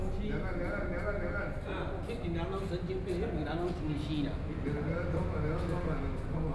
Zhuwei, Tamsui District - Chat
Several elderly people in front of the temple plaza, chat, Binaural recordings, Sony PCM D50 + Soundman OKM II